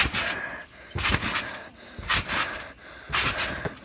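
A trampoline being bounced on: the mat and springs give a short rustling, rattling bounce about once a second, four times.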